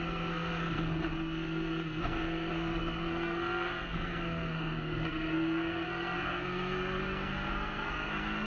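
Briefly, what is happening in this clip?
Formula Predator's single-seater's Honda Hornet motorcycle engine, heard from on board, running hard under acceleration. The engine note climbs in pitch and drops abruptly at each gear change.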